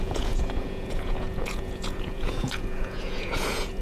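Close-up chewing of a person eating rice and curry by hand, with irregular small clicks and smacks of the mouth and a brief hissy rustle near the end.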